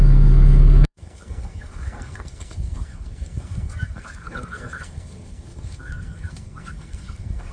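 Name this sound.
goose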